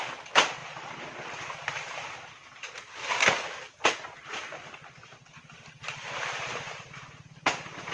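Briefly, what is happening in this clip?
Banana leaves and stalks rustling in swells as they are handled and pulled about. Irregular sharp cracks or chops fall between the swells, several in all.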